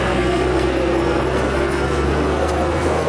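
A motor vehicle engine running steadily with a constant low hum, amid street noise.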